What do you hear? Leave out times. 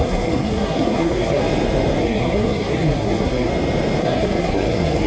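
Yamaha FZR600R inline-four motorcycle engine running under way, its pitch rising and falling with the throttle and the gears, heard through heavy wind rumble on the camera microphone.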